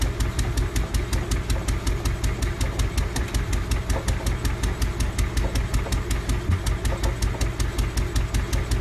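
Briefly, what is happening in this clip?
Lister D single-cylinder stationary petrol engine running steadily, a fast even beat of firing strokes, while driving a belt to a pulley wheel.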